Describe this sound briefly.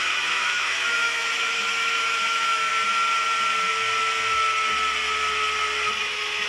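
DeWalt cordless drill motor running on an old NiCad battery pack with the trigger held.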